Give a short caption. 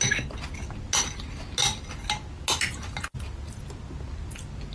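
Close-up eating sounds: chewing a spoonful of creamy dessert with crisp red grapes.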